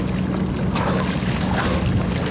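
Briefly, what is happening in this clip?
Water splashing and churning around swimmers being towed through a pool by dolphins, with a few louder splashes, over a steady low hum.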